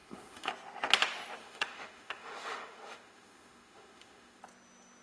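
A hand handling a small portable LCD monitor: rubbing and several clicks as its power button is pressed, in the first half, over a faint steady hum. A faint high whine comes in near the end.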